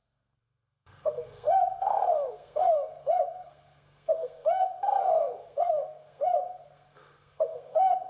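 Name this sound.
spotted dove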